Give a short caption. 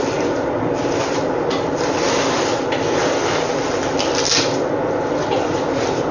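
Plastic cling film rustling and crinkling as it is pulled and folded around a disc of pastry dough on a silicone mat.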